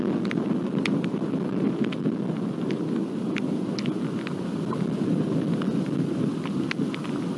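Thunderstorm: a steady low rumble, with irregular sharp ticks of raindrops striking close by.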